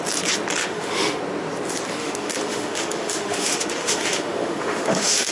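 Bible pages being turned one after another, a run of soft crisp rustles and flicks as the book is leafed through to find a passage, with a louder rustle about five seconds in.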